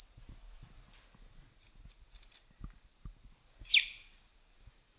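EMF meter sounding its detection alert: a steady high-pitched whine, a cluster of short chirps about two seconds in, and one falling sweep about four seconds in. The alert signals a continuous electromagnetic field reading.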